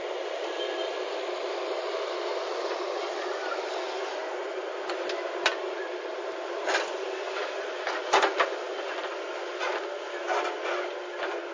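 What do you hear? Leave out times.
JCB 3DX backhoe loader's diesel engine running steadily, with sharp knocks now and then.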